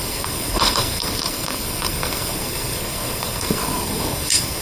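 Light plastic clicks and taps as a small Samsung HMX-W200 camcorder is handled and turned over in the hands: a quick cluster of clicks, a few more, then one sharper click near the end.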